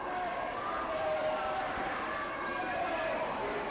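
Spectators' voices talking and calling out over one another in a steady crowd chatter.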